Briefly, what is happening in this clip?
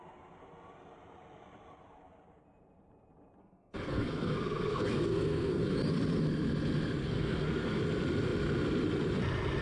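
Brushless electric motor and three-speed gearbox of a 1/8-scale RC car driving, its whine rising and falling in pitch as the car speeds up and slows.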